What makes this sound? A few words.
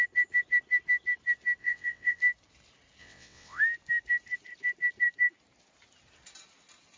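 whistling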